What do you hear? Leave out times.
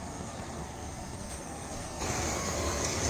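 Fast muddy irrigation-channel water rushing and pouring over a small concrete weir, a steady rushing noise.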